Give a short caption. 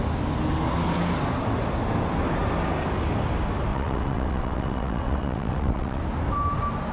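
City street traffic heard from a moving bicycle, a steady rush of road and wind noise with cars passing.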